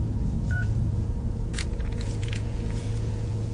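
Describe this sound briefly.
Mobile phone keypad beeping as a number is dialled.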